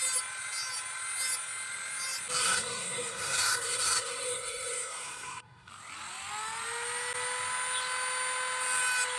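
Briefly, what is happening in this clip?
Handheld rotary tool with a small carving burr whining at high speed as it carves a petung bamboo ring; its pitch sags each time the bit bites into the bamboo and recovers as it eases off.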